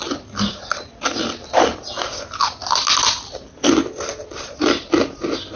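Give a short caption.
Close-up eating sounds.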